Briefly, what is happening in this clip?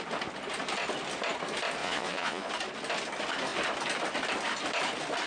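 A house and its contents rattling and creaking as an earthquake shakes it.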